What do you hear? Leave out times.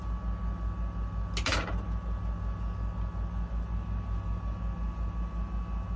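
A steady low mechanical hum with a fast, even pulse, over kitchen sounds from a frying pan on the stove as an omelet cooks. A few sharp utensil clicks come through.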